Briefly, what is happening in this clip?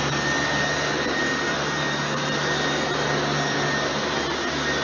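Eureka Bravo 9206 upright vacuum running while pushed over carpet: a steady motor and airflow rush with a high whine. The motor is on its first run after a partial rebuild, with one of its two bearings replaced.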